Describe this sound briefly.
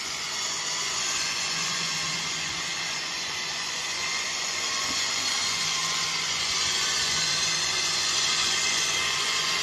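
Kubota M6040SU tractor's diesel engine running steadily under load while its rear rotary tiller churns through wet mud.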